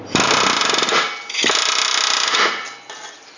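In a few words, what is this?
air hammer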